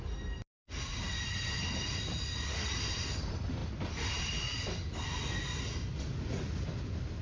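Passenger train running on the track, a steady rumble with a high-pitched squeal of steel wheels against the rails that swells and fades. The sound cuts out completely for a moment just under half a second in.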